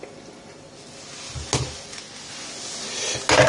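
Handling sounds of a plastic battery-powered soap dispenser: a single sharp click about one and a half seconds in, then a rising rustle and a louder knock near the end as it is picked up. No motor sound comes from it, because one battery is in the wrong way round.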